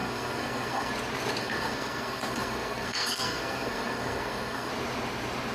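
Light clinks of a metal spoon against a saucepan and plate as sauce is stirred and spooned out, with one sharper, ringing clink about three seconds in.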